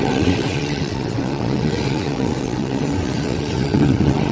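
Steady road and engine noise inside a car cruising on a highway.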